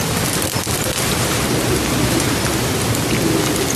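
Small twig campfire crackling faintly, with scattered sharp pops, a few of them close together about a second in.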